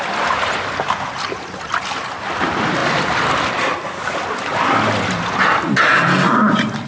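Steady splashing and water noise, then about six seconds in a sudden loud burst of breath from a dolphin's blowhole, followed by a brief pitched sound, as the dolphin is held in shallow water for fin marking.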